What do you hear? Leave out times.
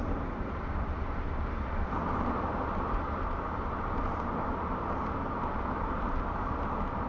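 Steady road noise of a car cruising on a highway: tyre roar and engine hum.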